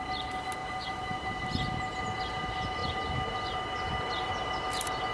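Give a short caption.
Dutch level-crossing warning bell ringing steadily as one continuous, unchanging tone while the barriers are down. Short high chirps, like a small bird, repeat over it.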